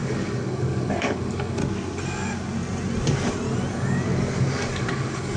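Samsung SE-208BW slim external DVD drive spinning up a freshly loaded disc and reading it: a quiet steady motor hum with rising whines as the disc comes up to speed, and a couple of light clicks from the drive mechanism.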